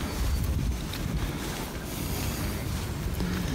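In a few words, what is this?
outdoor ambience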